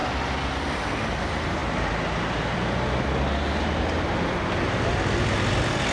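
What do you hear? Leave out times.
Traffic on a city street: a steady wash of passing vehicles.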